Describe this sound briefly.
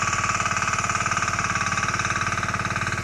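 Small gasoline engine of a pesticide power sprayer running steadily at constant speed.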